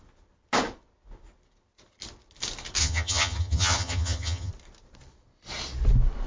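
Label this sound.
pack wrapper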